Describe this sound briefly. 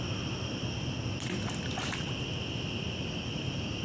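Crickets chirring in a steady, high, even drone.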